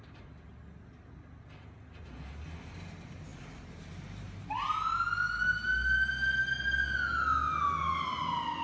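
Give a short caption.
Ford E-350 ambulance pulling away with its engine running.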